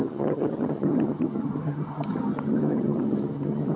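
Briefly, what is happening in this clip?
Wind buffeting the microphone: a steady, uneven rumbling noise.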